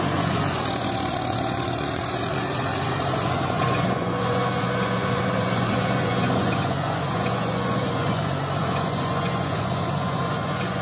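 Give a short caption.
Turbocharged Fiat 480 tractor's diesel engine running under heavy load as it pulls a three-bottom plough through hard, dry ground.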